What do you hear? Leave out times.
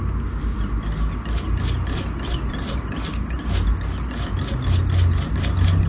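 Bobbin of red thread being whirled round the collar of a bucktail jig.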